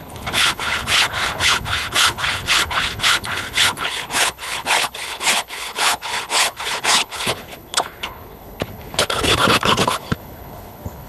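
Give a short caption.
Handsaw cutting through green oak, sawing a tenon.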